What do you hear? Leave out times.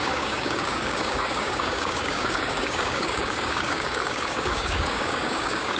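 Small backyard rock waterfall: water trickling and splashing steadily over stacked stones into a shallow pebble bed.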